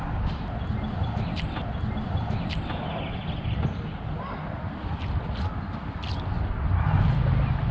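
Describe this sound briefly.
Outdoor ambience on a fishing boat: a steady low rumble of wind on the microphone with a handful of short, light clicks and knocks scattered through.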